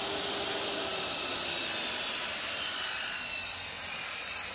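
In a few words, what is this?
miter saw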